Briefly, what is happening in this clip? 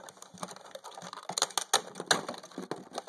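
Headphone retail packaging being wrestled open by hand: a dense, irregular run of crackles, snaps and rustles as the package is pulled and torn.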